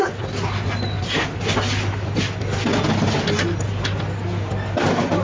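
Hard plastic electrical socket bodies being handled by hand, giving a few separate light clicks and knocks, over a steady low hum.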